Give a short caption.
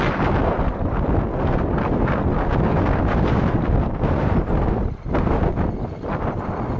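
Wind buffeting the camera microphone and wheels rumbling over loose slate gravel as a gravity-powered quarry kart rolls downhill.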